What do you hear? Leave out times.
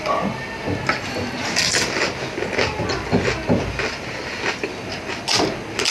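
Crisp fried puri shells (golgappe) crackling and clicking as fingers crack them open and fill them.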